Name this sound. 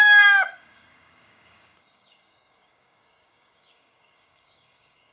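rooster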